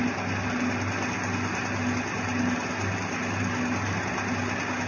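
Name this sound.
diesel engine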